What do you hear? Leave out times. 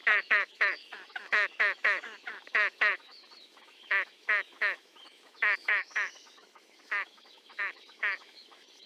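Great crested grebes calling at the nest.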